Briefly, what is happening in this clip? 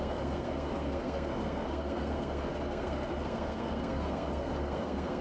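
Train's diesel engine idling: a steady running sound with a fast, even low throb.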